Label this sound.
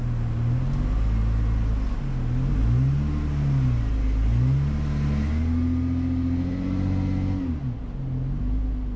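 car engine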